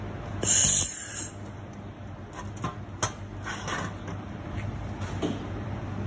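2000 W handheld fiber laser welder firing along a corner seam of 2 mm coated iron: a loud burst of hiss about half a second in, lasting about a second, over the machine's steady low hum. A few light clicks follow as the workpiece is handled.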